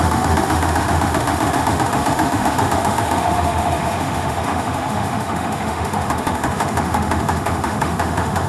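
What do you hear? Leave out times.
Eicher 241 tractor's single-cylinder diesel engine running steadily as the tractor works a front loader with a bucket full of sand.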